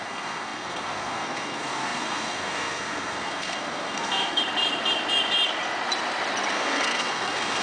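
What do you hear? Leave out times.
Night street traffic: a steady wash of passing car and motorcycle engines.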